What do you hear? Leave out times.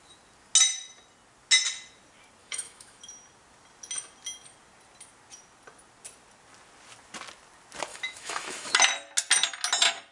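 Loose steel parts clinking and clanking.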